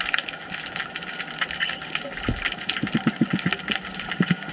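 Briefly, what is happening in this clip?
Underwater ambience in a kelp forest: a steady hiss with a dense, continuous crackle of tiny clicks, and a few brief low buzzes.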